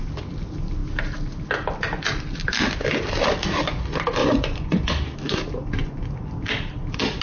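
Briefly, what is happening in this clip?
Cookware and utensils clattering in sharp, irregular knocks and clicks as a pot with a ladle in it is moved and set down and a plastic tub is handled.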